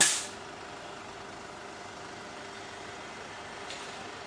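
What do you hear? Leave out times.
Flatbed tow truck running with a steady mechanical hum while its hydraulic rear wheel-lift arm extends.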